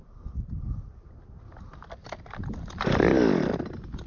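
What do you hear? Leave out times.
Chainsaw starting: after a few light clicks and knocks.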